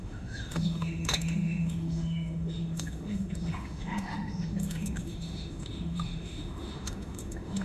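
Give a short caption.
Close-up eating sounds: chewing and mouth smacking, with scattered short clicks as fingers mix rice on a steel plate. Birds chirp faintly in the background.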